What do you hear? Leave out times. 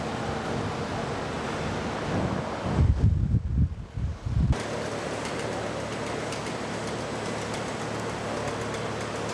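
Flexicon flexible screw conveyor and live-bottom hopper auger running and moving granular product: a steady rushing hiss with a faint hum.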